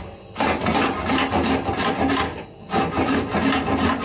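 Carrots being grated by hand on a metal grater: quick, repeated rasping strokes, with brief pauses between runs.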